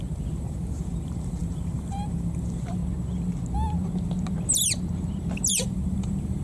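Baby macaque crying: a few faint whimpers, then two loud, shrill squeals about a second apart near the end, each falling steeply in pitch.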